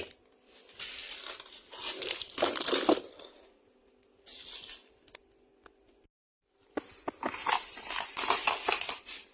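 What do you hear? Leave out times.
Plastic bags crinkling and rustling in irregular bursts as wrapped groceries are handled and packed into a refrigerator, with short pauses between.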